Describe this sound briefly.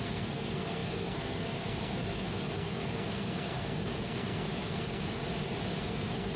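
Waste-tire rubber powder production line running: a loud, steady machinery drone with a few constant hum tones and an even noise over it, unchanging throughout.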